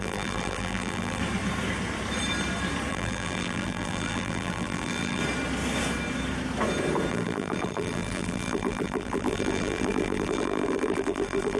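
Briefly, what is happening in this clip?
Engine of the 1943 Plymouth No. 9 locomotive running steadily as it shoves a passenger coach slowly along the track.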